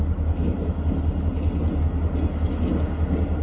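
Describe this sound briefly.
Strong wind buffeting the microphone with a heavy low rumble, over a lone diesel locomotive approaching slowly.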